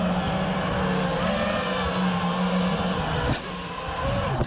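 Brushless motors and propellers of a 5-inch FPV quadcopter running at low throttle near the ground: a steady motor whine. About three and a half seconds in there is a knock as the quad touches down, and near the end the whine drops in pitch as the motors fall back toward idle without disarming.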